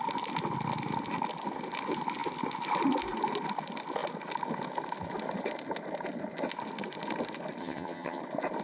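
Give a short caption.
Underwater reef ambience: a steady watery hiss peppered with many sharp crackling clicks.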